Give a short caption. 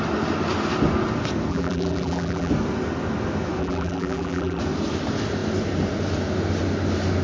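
Cabin noise of a UTTZ-6241-10-02 'Gorozhanin' trolleybus under way: the low hum of its electric drive and the rumble of the tyres and body.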